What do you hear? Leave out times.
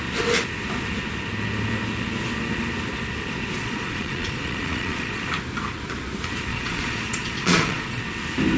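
Small plastic clicks and taps from a Philips DCC portable cassette player's housing being pressed together and worked with a small screwdriver.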